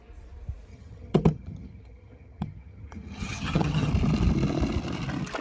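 A toy monster truck's plastic wheels rolling down a ramp of wooden popsicle sticks, a rough, continuous rattle that starts about three seconds in and stops abruptly near the end. Before it there is a sharp knock and a lighter click as the toy is handled and set down on the sticks.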